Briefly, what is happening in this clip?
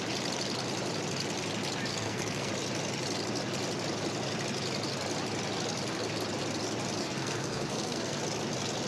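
Jacobs radial aircraft engine in a 1939 Plymouth pickup running steadily and loudly, holding an even note with no revving.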